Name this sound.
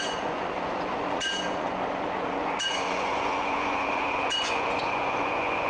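crossing bell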